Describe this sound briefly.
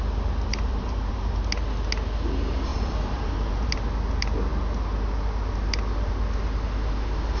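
Computer mouse clicking: about nine sharp single clicks at irregular intervals, over a steady low hum and hiss.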